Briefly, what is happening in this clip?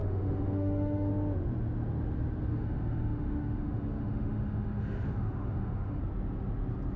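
The Mazda CX-90 Turbo S's 3.3-litre turbocharged inline-six, heard from inside the cabin under hard acceleration in sport mode, its pitch climbing steadily.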